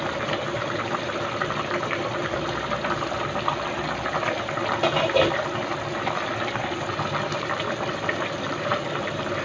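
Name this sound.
boiling soup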